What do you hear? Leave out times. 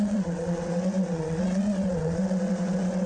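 6S FPV quadcopter's Ethix Mr. Steele Stout v2 brushless motors with HQ Ethix S3 props, a steady whine with a wavering pitch.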